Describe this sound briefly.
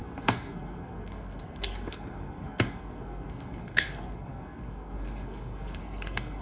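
Kitchen food-prep handling sounds: a dozen or so separate knocks and taps, including eggs being cracked against and into a white dish and a fork beating them, over a faint steady hum.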